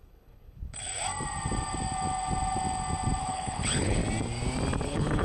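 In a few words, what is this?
drone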